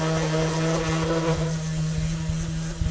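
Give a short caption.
Handheld electric palm sander running steadily on a hand-hewn wooden beam, a constant motor hum.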